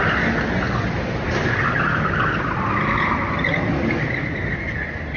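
Car tyres squealing and skidding over low engine rumble as cars are driven hard in a staged police chase down a steep street.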